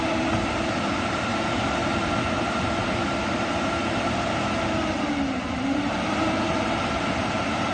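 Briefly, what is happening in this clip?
Diesel engine of an Peterbilt 310 refuse truck with an Amrep automated side loader, running at idle with a few knocks.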